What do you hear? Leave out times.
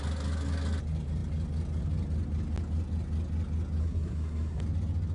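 Supercharged V8 drift-car engine idling with a lumpy, uneven beat.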